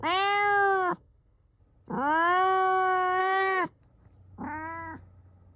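Domestic cat meowing three times: a call about a second long, then a drawn-out one of nearly two seconds at a steady pitch, then a short, quieter one.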